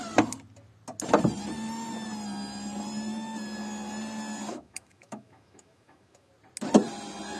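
Opel Astra F front door electric window motor, a brushed motor driving the scissor regulator, running the glass with a steady hum: a brief run at the start, a run of about three and a half seconds, a pause, then another run starting about six and a half seconds in, each start with a sharp clunk. It is working normally again, its greasy commutator contacts cleaned.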